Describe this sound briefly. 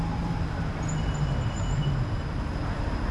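Downtown street traffic: a steady rumble of passing vehicles.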